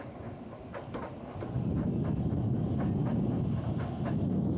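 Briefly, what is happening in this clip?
Preserved steam locomotives.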